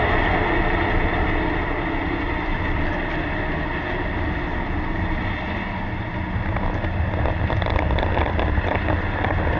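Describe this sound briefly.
Inside the cabin of a 2011 Subaru WRX driven hard: its turbocharged EJ255 flat-four engine running, getting louder and quieter in turns, over a heavy low rumble.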